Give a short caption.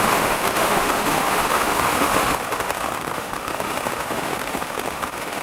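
Heavy rain pouring down in a storm: a loud, steady hiss of downpour with crackling drops, cutting out briefly a few times.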